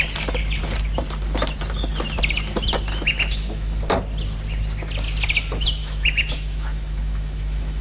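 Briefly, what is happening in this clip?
Small birds chirping and twittering in repeated short bursts, over a steady low hum.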